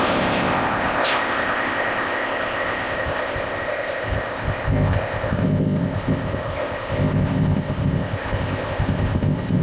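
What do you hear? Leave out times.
A heavy truck's engine idling steadily, with a constant hum and whine.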